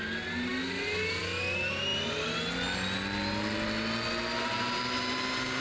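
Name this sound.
RC helicopter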